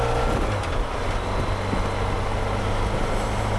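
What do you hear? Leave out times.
Honda VFR1200X Crosstourer's V4 engine running steadily under way, mixed with wind and road rush.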